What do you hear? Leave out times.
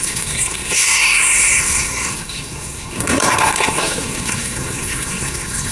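Water from a garden hose gushing in bursts.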